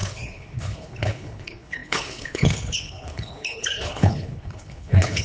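Badminton rally on a wooden court: players' feet thudding and shoes squeaking as they lunge and recover, with sharp clicks of rackets striking the shuttlecock every second or so.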